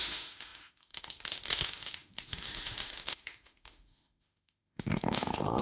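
Foil wrapper of a Topps baseball card pack being torn open and crinkled by hand: a short rustle, then a longer run of crinkling that fades out after about four seconds.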